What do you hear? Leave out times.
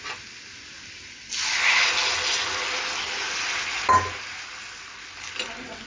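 Raw banana and potato curry in a hot pan sizzles faintly.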